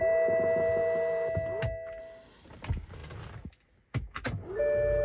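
Ignition of a 2007 BMW X5 switched back on after the 15-second wait during module coding: a few clicks, then the dashboard warning chime rings a steady bell-like tone that fades over about two seconds. A few more clicks follow, and the chime sounds again about four and a half seconds in.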